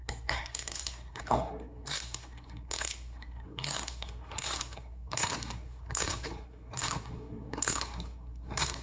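Ratchet socket wrench with a hex bit socket tightening a bolt: a rattle of pawl clicks on each return stroke, repeating a little more than once a second, with a sharper knock about one and a half seconds in. The bolt is being snugged down into a chair's wooden corner bracket.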